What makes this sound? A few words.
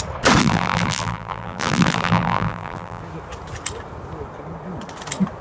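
shotgun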